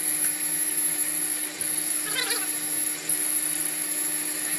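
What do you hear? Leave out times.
Metal lathe running as a turning tool cuts across a welded steel tube, a steady machine hum and high whine over the noise of cutting.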